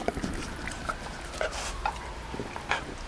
Dikkaldırım Mahallesi, Büklüm Cd., Osmangazi/Bursa, Turkey - Garden
sounds from the garden and street around all mixed up: dog drinking water, recycle truck press sound, ambulance sirens and sounds from kitchen